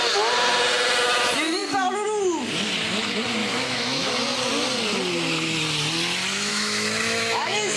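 Sport motorcycle engines revving hard, their pitch rising and falling again and again, over a steady hiss of a spinning, skidding rear tyre during stunt riding.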